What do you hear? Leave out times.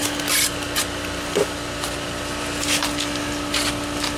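Concrete blocks being handled and set into fresh mortar: scattered sharp knocks and scrapes of block and grit, over a steady hum.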